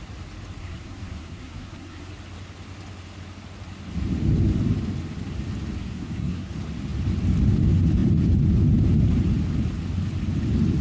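Thunder rumbling in deep, rolling waves that begin about four seconds in, swell to their loudest past the middle and ease off near the end, over steady rain.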